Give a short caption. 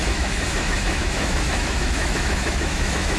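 BOXN open freight wagons rolling past at speed: a steady rumble and clatter of wagon wheels on the rails.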